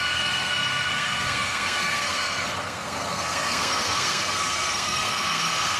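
Boeing 757's twin jet engines at high power as it rolls down the runway: a steady loud rush with high whining fan tones, dipping briefly about two and a half seconds in.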